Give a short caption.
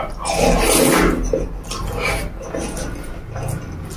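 Close-miked wet eating sounds: chewing and lip smacks while rice is squished into curry gravy by hand, as scattered clicks and squelches.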